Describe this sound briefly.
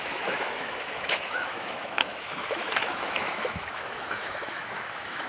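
Steady wash of lake waves and wind.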